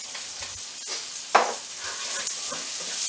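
Sliced onions frying in hot oil in a skillet, a steady sizzle, as garlic is dropped in and stirred. A sharp knock about a second in.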